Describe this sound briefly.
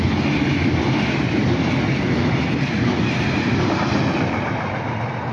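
Freight train hauled by a DB class 185 TRAXX electric locomotive passing close by.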